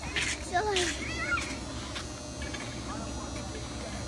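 Children's brief high-pitched cries and calls during outdoor play: a couple of short wavering cries about a second in and fainter ones near the end, over a steady low rumble.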